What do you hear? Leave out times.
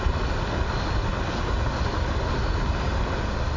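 Wind buffeting the microphone: a steady rushing noise with a heavy, unsteady low rumble.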